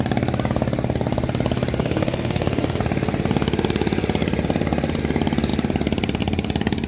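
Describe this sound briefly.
A boat engine running steadily, with even low tones that hold throughout.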